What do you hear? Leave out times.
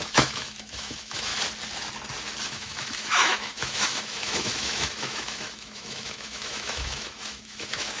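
Plastic bubble wrap crinkling as it is handled, pulled and torn open by hand, with many sharp crackles throughout.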